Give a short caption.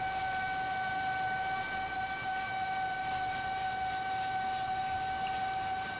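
Tap water running steadily into a stainless-steel sink, with a steady whine of one unchanging pitch throughout.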